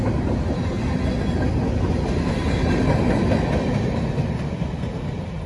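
Rear covered hopper cars of a CSX freight train rolling past, a steady rumble of steel wheels on the rails. The sound fades from about four and a half seconds in as the last car clears and the train draws away.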